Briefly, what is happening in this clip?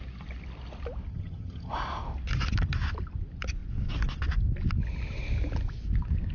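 A small hooked fish splashing at the water's surface as it is reeled in on an ultralight spinning rod.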